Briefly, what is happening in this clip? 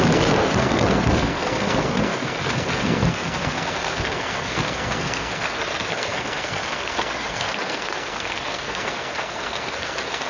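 Steady heavy rain pouring on forest foliage.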